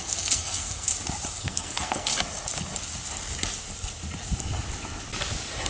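A ridden horse's hooves striking grass turf in a quick, uneven run of hoofbeats, several a second, as it trots and canters.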